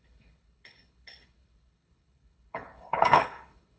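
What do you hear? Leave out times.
Light clinks and taps of a utensil against a dish, scattered in two spells.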